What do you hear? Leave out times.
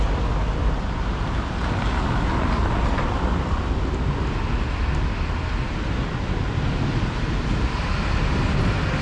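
City traffic on wet streets.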